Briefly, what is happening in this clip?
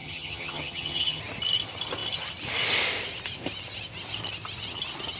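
Deoni cow and calf tearing at and munching fresh green fodder: irregular crackling and rustling of grass pulled and chewed.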